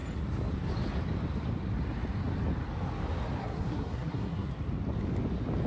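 Wind buffeting the microphone of a camera on a moving bicycle at about 15 mph: a loud, steady low rumble.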